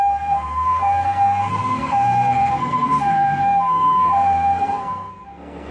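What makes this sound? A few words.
fire engine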